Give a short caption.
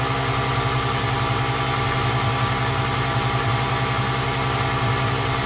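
Electric oil extraction pump running with a steady hum, sucking hot engine oil out of a Yanmar 3YM30 diesel's sump through the dipstick tube.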